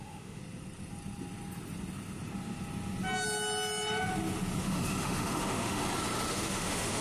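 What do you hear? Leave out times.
CC 201 diesel-electric locomotive sounding a BB 306-type horn for its semboyan 35 signal: a short toot.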